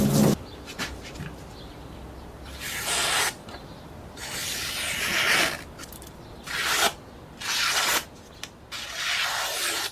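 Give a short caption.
Damascus kitchen knife scraping quietly on a wet whetstone.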